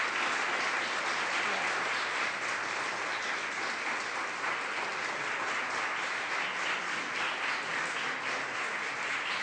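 Audience applauding steadily, a dense patter of many people's hand claps.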